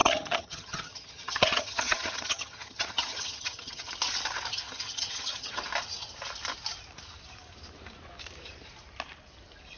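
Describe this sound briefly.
Kitchen utensils and dishes clinking, tapping and scraping during cooking.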